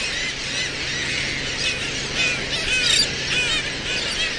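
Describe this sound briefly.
A black skimmer colony calling.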